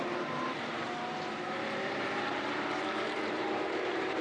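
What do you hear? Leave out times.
Several race cars accelerating hard through the gears, their engines climbing in pitch and dropping back with each upshift, overlapping one another.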